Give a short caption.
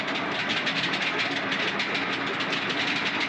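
Roller coaster train on SheiKra's chain lift hill, a steady, loud mechanical clatter of the lift and train with dense, rapid ticking that does not let up.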